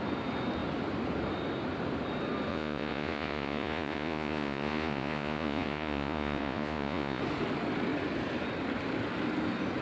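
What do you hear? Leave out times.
Steady city traffic noise.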